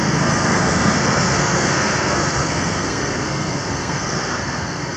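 Steady rushing background noise with a low hum underneath, easing off slightly toward the end.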